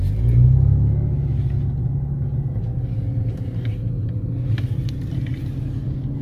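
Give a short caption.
Engine and road rumble of a convoy of Mercedes-Benz W124 E500 sedans with V8 engines, heard from a car driving alongside.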